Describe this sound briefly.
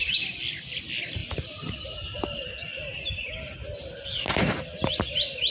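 Countryside ambience: birds singing in repeated quick chirping phrases over a steady high insect drone. A few sharp clicks break in.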